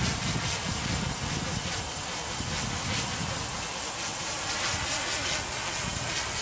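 Large quadcopter's DJI E1200 motors and propellers whirring in a hover, with a gusty low rumble underneath. The prop pitch wavers up and down in the second half as the motors keep changing speed, typical of a flight controller that is not yet tuned.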